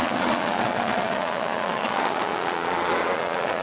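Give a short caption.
A coach and a heavy-haulage Kenworth prime mover pulling an oversize float go past close by on the highway: a loud, steady rush of tyres with a low engine drone.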